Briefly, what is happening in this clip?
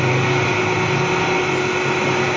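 Steady background hum and hiss with one constant tone running through it, the kind of noise a fan or running appliance makes.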